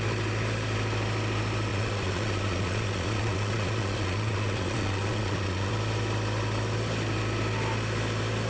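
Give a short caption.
JCB 3DX backhoe loader's diesel engine running steadily at close range, a loud, even low hum whose note shifts slightly now and then as the machine works.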